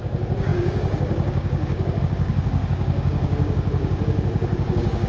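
Mercedes-AMG C63's twin-turbo V8 idling steadily, heard from behind at its quad exhaust tailpipes, with an even, fast pulsing beat.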